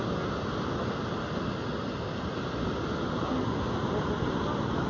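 FlowRider surf simulator's pumped sheet of water rushing steadily over its blue surface, a continuous loud torrent.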